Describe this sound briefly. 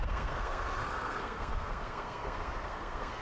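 Electric commuter train running on the track.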